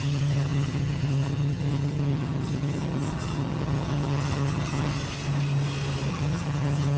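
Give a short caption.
Double-stack intermodal freight train's cars rolling past close by: steel wheels running on the rails in a loud, steady rumble with a low drone.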